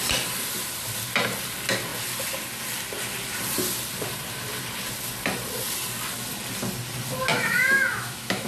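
Beef and parboiled leafy greens sizzling in a non-stick wok while being stirred and tossed with a wooden spatula, which knocks sharply against the pan a few times.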